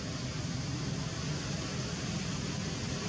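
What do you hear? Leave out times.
Steady loud background noise with a low hum beneath it, unchanging and without distinct events.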